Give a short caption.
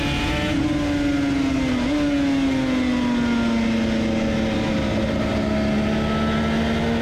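Yamaha TZR250 1KT two-stroke parallel-twin engine running hard at track speed, heard from on the bike.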